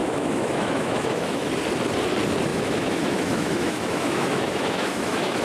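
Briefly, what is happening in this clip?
Ocean surf breaking and washing onto a sandy beach, mixed with wind buffeting the microphone.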